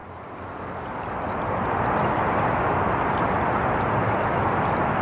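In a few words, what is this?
ambient noise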